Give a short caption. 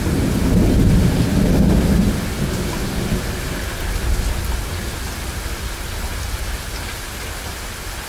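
Thunder over steady rain.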